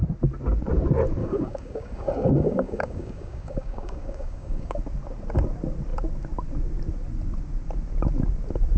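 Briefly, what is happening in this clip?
Muffled underwater sound picked up by an action camera in its waterproof housing.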